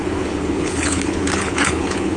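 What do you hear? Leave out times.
Clear plastic bags around water-purifier filter cartridges crinkling and crackling in irregular bursts as they are handled, over a steady low hum.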